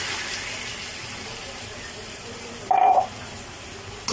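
A glass of water being poured into a wok of simmering pork ribs: a steady pour that fades away over the first couple of seconds. About three seconds in comes a short, loud ringing clink, and near the end a metal spatula starts scraping and knocking in the wok.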